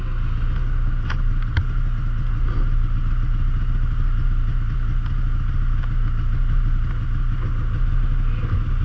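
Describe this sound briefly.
Snowmobile engine running under way.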